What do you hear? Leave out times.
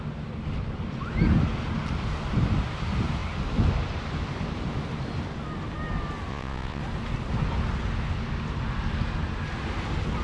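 Sea waves washing onto the rocky shore and beach below, heard as a steady rushing.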